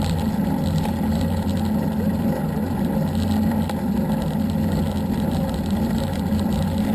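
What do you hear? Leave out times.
A vehicle travelling at a steady speed: an even engine drone with road and wind noise that hardly changes throughout.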